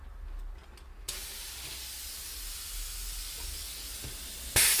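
Compressed air hissing steadily through a tyre inflator with a dial pressure gauge clamped on a bicycle tyre valve, starting about a second in, then a short, much louder blast of air near the end.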